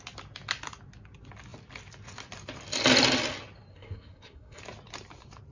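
A thin plastic bag crinkling as it is handled and shaken out, with light clicks of small plastic brick figures dropping onto a tabletop. The rustle is loudest for about half a second, roughly two and a half seconds in.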